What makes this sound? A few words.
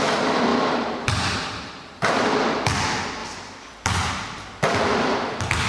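basketball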